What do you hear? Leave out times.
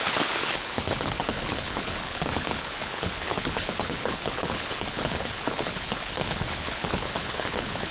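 Heavy rain falling steadily, with many separate drop strikes in the hiss.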